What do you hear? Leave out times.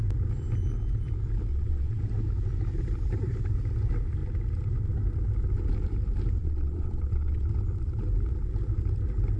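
Wind rushing over the microphone of a camera on a moving bicycle: a loud, steady low rumble without breaks or swells.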